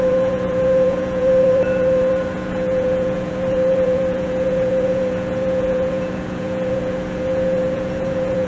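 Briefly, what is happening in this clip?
Handcrafted metal singing bowl being sung by rubbing a plain wooden striker around its rim.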